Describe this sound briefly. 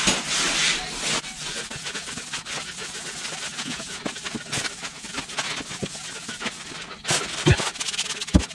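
Soft-edged grout float scraping and rubbing pre-mixed grout across a hexagon tile floor: a continuous rasping with many small clicks and a few sharper knocks.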